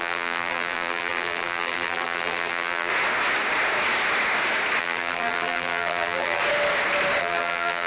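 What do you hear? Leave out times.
An audience applauding steadily, dense clapping that begins abruptly and holds throughout, with a few faint voices in it.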